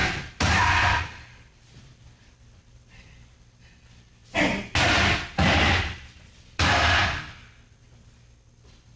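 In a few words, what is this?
pad strikes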